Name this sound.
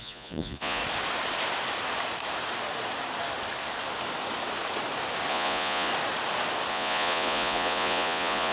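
surf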